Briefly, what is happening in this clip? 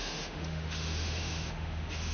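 Aerosol spray-paint can hissing in four short bursts as paint is sprayed onto a bicycle frame.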